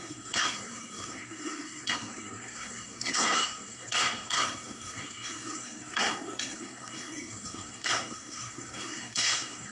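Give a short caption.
Metal spatula scraping and clinking against a frying pan as chopped capsicum is stirred, in irregular strokes over a faint steady sizzle of frying.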